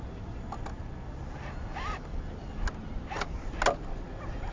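An RC rock crawler's tyres and chassis scraping and clicking over rock in several short bursts, over a steady low rumble.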